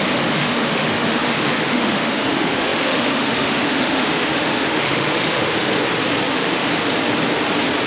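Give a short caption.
Steady rush of cascading water, unchanging throughout.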